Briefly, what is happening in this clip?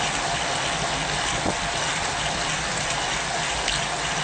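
Steady rushing tyre and wind noise of a road bicycle riding in a group of cyclists, with a few sharp clicks and knocks.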